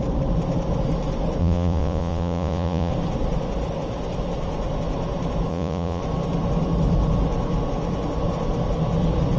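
Car driving along, a steady low rumble of engine and road noise heard from inside the cabin, with one short thump about one and a half seconds in.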